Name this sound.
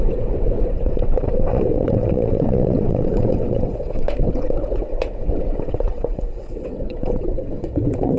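underwater water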